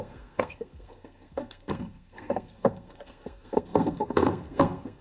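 Irregular light clicks and knocks of a car's wiper linkage and motor assembly being handled and seated in the cowl, metal and plastic parts tapping together. A few louder knocks come about four seconds in.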